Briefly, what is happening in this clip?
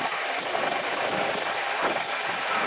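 Car engine idling while stopped in traffic, a steady low running sound heard from an open-top car.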